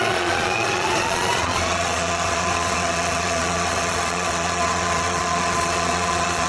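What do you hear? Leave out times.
Kingston HL2500 engine lathe's geared headstock running with the chuck spinning.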